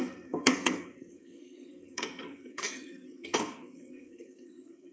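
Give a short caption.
Kitchen clatter.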